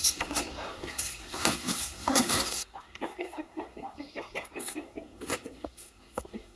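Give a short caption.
Short, sharp cuts and taps of a large knife blade shaving a small piece of bamboo, with chickens clucking.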